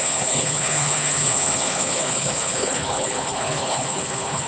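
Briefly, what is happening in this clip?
Crickets trilling steadily at a high pitch, with a few faint wavering calls and one small click.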